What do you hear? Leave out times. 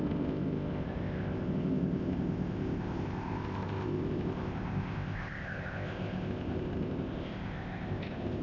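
Rimo rental kart's 13-horsepower engine at racing speed.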